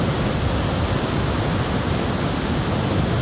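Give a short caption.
San Lorenzo River in storm flood, muddy runoff pouring over a drop into churning rapids: loud, steady rushing whitewater.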